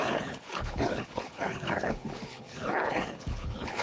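A man barking and growling like a dog in repeated loud bursts while straining against a chain.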